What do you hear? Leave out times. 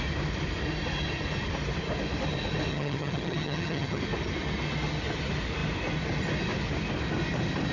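Coal hopper cars of a freight train rolling past, a steady rumble of steel wheels with repeated clickety-clack over the rail joints. Faint thin high-pitched tones run through it.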